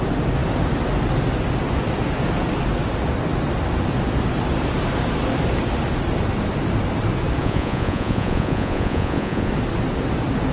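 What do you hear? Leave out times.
Steady, loud rushing noise of wind buffeting the microphone, even across all pitches; no engine note, horn or bell stands out above it.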